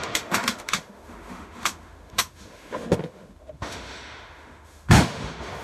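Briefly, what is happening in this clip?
Gunshots, a couple of dozen sharp cracks fired at irregular spacing, some much louder than others, each trailing off in a short echo.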